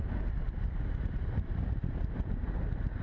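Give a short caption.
Honda NC700X motorcycle's parallel-twin engine running as the bike pulls away and gathers speed.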